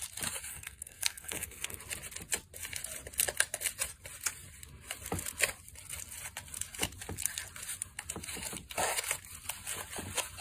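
Aluminium foil crinkling under the fingers as it is pressed and folded around a small cement casting: an irregular run of sharp little crackles.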